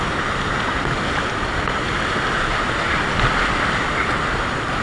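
Rushing whitewater of a river rapid heard from a kayak, a steady hiss that swells a little past the middle, with two sharp knocks about one and two seconds in.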